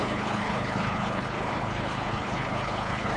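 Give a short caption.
Portable generator's engine running steadily, a loud, even drone with no change in speed.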